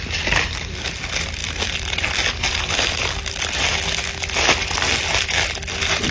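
Packaging rustling and crinkling in irregular bursts as a package is opened by hand.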